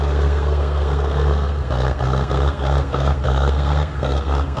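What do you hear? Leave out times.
Belarus tractor's diesel engine labouring under heavy load as it pulls a fully loaded sugarcane trailer: a steady low engine drone.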